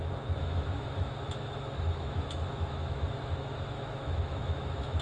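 Steady low rumble of workshop background noise with a faint constant high whine, and a few light clicks as small transmission parts are handled on the bench.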